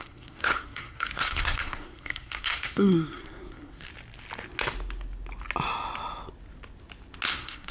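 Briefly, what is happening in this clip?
Cooked lobster tail shell being cracked and pulled apart by hand, giving a scattered series of sharp cracks and crackles.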